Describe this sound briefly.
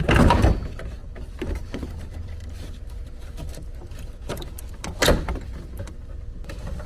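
Scattered clunks, knocks and rattles of tools and dash parts being handled while a Jeep Wrangler TJ's dashboard is taken apart.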